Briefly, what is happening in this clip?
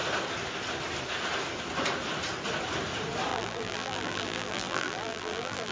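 Hail falling steadily: a dense hiss with frequent sharp ticks as hailstones strike bricks, ground and tarpaulin.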